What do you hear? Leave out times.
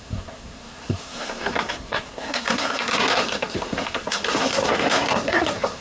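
A brown paper bag being handled and opened, with dense crinkling and rustling of the paper.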